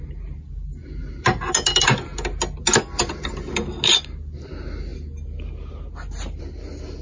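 Steel combination wrenches clinking against one another in a tool box drawer as they are handled, set back and pulled out. A quick run of sharp metallic clinks about one and a half to three and a half seconds in, then softer handling sounds.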